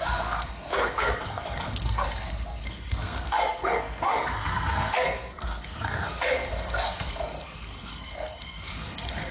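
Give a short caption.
French bulldogs barking, a string of short barks, several of them loud.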